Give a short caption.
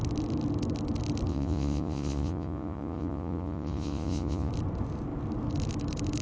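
A car driving on a two-lane back road, heard from inside the cabin: a steady hum of engine and tyre noise.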